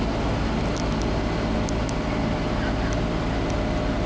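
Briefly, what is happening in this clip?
Street traffic.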